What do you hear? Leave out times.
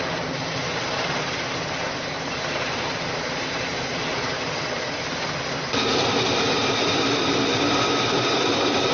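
F-35 fighter's Pratt & Whitney F135 jet engine running on deck as the jet taxis.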